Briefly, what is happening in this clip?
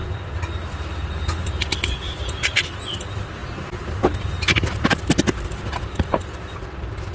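Scattered light clicks and taps of a smartphone being handled and turned over in the hands, with a few sharper clicks, over a faint low hum.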